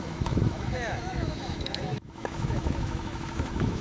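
Distant voices of players and onlookers calling out across an open ground, over low wind rumble on the microphone and a faint steady hum. The sound drops out for an instant a little past halfway.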